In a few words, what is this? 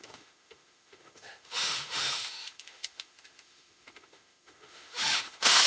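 cordless drill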